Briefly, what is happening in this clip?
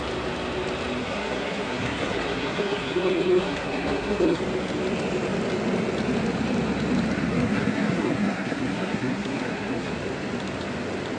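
Three-rail O-gauge model trains running past on the layout track: a steady rolling rumble and hiss of metal wheels on the rails.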